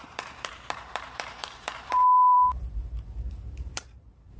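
One person clapping at an even pace, about four claps a second, stopping about two seconds in; then a single steady pure beep lasting about half a second.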